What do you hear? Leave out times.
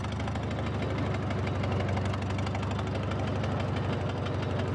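Farmall H tractor's four-cylinder engine running while the tractor is driven, with a steady exhaust note.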